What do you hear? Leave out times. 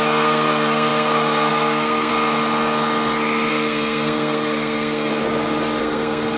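Small tiller outboard motor driving an inflatable boat at steady speed, running at an unchanging engine pitch over a constant hiss of spray and wind.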